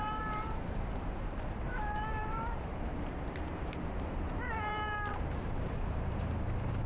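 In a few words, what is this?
cat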